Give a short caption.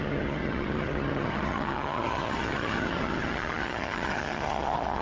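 Street traffic: vehicles passing one after another.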